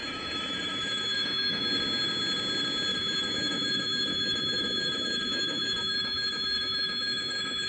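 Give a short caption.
A level crossing's electric warning bell ringing continuously, with several steady high tones. Under it runs the rumble of container wagons on a slow freight train rolling past.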